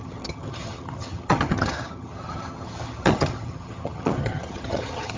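A few clinks and knocks about one and a half seconds in, then one sharp knock a little over three seconds in: a ceramic plate being fetched and set down on a stainless-steel counter. A steady low hum runs underneath.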